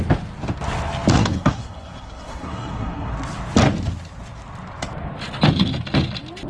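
A rock and a log section thrown hard against a polycarbonate windshield panel in a wooden frame: a series of heavy thuds, several in quick pairs as the object strikes and then lands.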